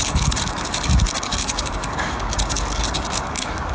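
Conifer sprigs rustling and scratching close to the microphone as the foliage is handled, heard as a run of dry crackles, with a few low handling thumps in the first second or so.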